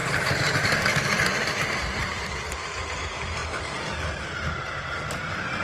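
Plarail Keihan 10000 series toy train running on plastic track: its battery motor whirs steadily, a little louder about half a second in.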